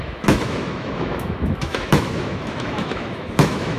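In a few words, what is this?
fireworks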